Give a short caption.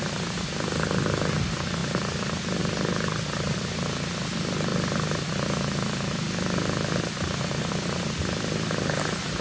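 Adult tabby cat purring, faint and steady, while being stroked on a lap.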